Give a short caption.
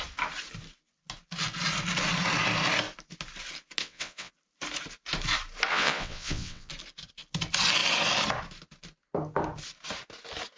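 Cardboard box being handled and opened by hand: irregular bursts of scraping and rustling cardboard, broken by short pauses, with occasional thunks as the box is turned over and set down.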